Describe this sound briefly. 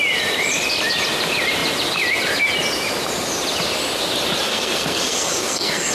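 Several songbirds singing over a faint steady background hiss.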